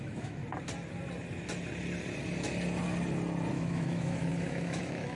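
A motor vehicle's engine running on the street, its hum swelling louder around the middle and easing off near the end. A few sharp clicks and taps are scattered over it.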